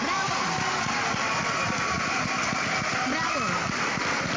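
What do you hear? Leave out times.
Audience applauding and cheering, steady clapping throughout with voices calling out over it.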